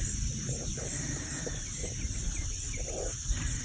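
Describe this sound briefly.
Distant cattle lowing faintly a few times over a steady low rumble.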